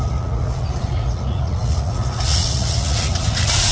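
Rake strokes scratching through dry fallen leaves: a rustling scrape about two and a half seconds in, and another at the very end, over a steady low hum.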